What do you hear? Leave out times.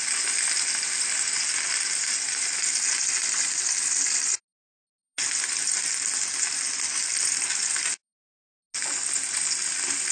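Mackerel pan-frying in hot oil: a steady crackling sizzle, heard in three stretches broken by short silent gaps.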